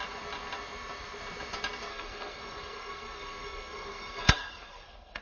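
Rotary floor machine with a 100-grit sanding screen running steadily, scuff-sanding cured epoxy flush before the top coat. About four and a half seconds in a single sharp click cuts in and the machine sound stops. A few light knocks follow.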